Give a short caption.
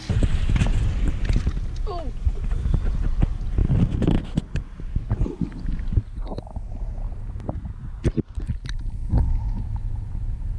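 Muffled sound of a camera held underwater.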